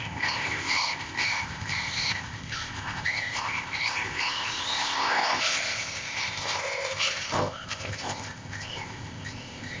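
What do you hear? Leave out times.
Arrma brushless-electric RC truck driving on concrete: the motor's whine rises and falls with the throttle over the scrub and squeal of its tyres.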